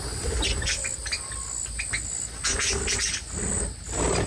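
Small parrots chirping and squawking in short, sharp calls that come in a few quick clusters, as two of the birds squabble.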